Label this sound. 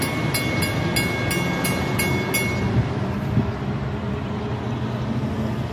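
crossing bell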